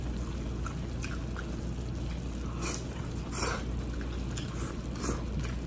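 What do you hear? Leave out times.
Close-up eating sounds: wet chewing with scattered short clicks of chopsticks against a plate, over a steady low hum.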